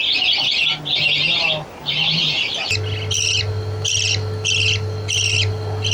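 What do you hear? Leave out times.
Budgerigars chirping: a stretch of chattering warble.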